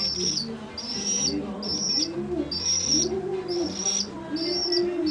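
Young pigeon cooing softly while its head is stroked: low, arching coo notes repeated several times, mostly in the second half. A high, thin peep repeats about once a second throughout.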